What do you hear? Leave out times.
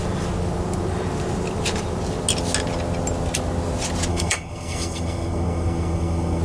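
Sharp metal clicks of locking pliers (Vise-Grips) being clamped and worked on a screw extractor stuck in a broken bolt.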